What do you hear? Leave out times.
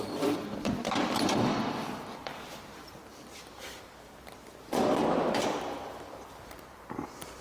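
Irregular clicks, knocks and scrapes of a sheet-metal frequency-converter housing being handled and pushed back into place in a mixing pump's steel frame.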